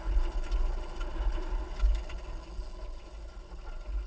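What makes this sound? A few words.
dirt bike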